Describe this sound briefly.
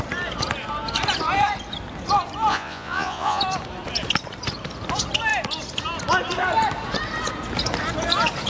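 Basketball bouncing on an outdoor hard court amid live game sound, with players and onlookers calling and shouting throughout.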